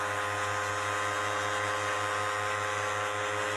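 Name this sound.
paramotor engine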